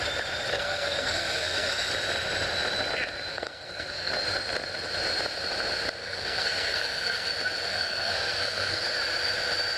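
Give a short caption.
Open-top ride vehicle running at speed: wind rushing over the microphone.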